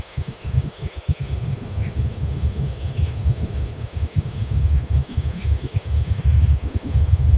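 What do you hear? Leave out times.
Insects chirring in a steady, high, fine-pulsed trill, over a low uneven rumble.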